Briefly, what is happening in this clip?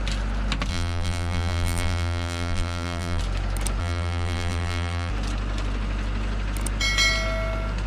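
Heavy truck's diesel engine running under load as it works a load of acacia logs up a muddy slope, its rear wheel buried in mud.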